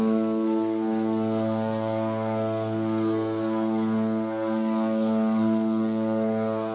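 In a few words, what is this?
ship horn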